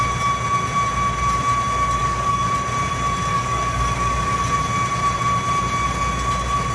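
Atlas metal lathe taking a boring cut with a carbide-insert boring bar, giving a steady high-pitched whine over the low hum of the running lathe. The whine is the boring bar chattering.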